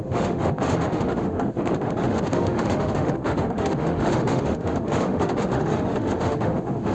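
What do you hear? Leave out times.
Steady running noise of a passenger train, heard from an open coach door: wheels rumbling on the rails, with wind buffeting the microphone.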